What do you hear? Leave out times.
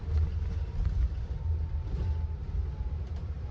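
A sightseeing bus in motion, heard from on board: a steady low rumble of ride and road noise, with faint whining tones that drift slowly in pitch.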